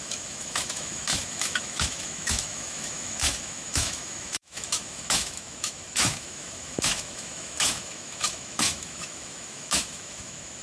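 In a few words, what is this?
knocking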